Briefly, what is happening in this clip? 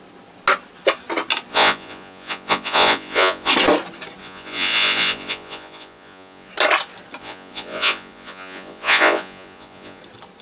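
Steel tools and machine parts clinking, clicking and knocking as a lathe saddle and cross slide are stripped by hand with a screwdriver and hex keys.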